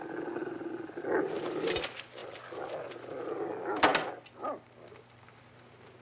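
Wolves growling and snarling from a pit in uneven bouts, with a couple of sharper outbursts, dying down to near quiet about four and a half seconds in.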